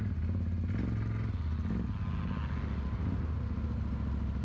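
ATV (quad bike) engines running steadily.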